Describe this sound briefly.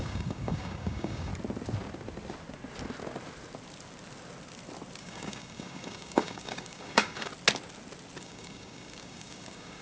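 Steady light hiss of snow coming down outdoors.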